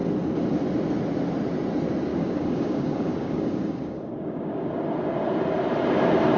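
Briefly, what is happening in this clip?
Steady roar of a Boeing 737's jet engines and airflow heard inside the cabin from a seat over the wing.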